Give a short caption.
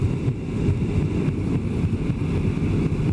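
Car cabin noise while driving: a steady low rumble of tyres and engine.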